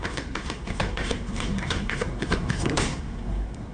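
A deck of tarot cards shuffled by hand: a quick run of soft card flicks and clicks, with one sharper snap about three seconds in.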